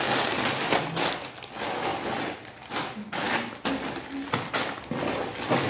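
Clear plastic bags crinkling and rustling as plastic-wrapped bundles are handled and packed into a cardboard box, with occasional knocks.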